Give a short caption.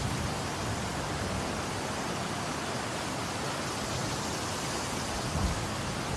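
Strong wind buffeting the microphone as a steady rushing noise.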